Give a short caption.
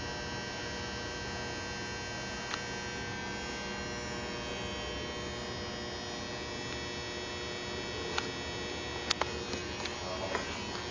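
Steady electrical mains hum made of several constant pitches over a low background noise.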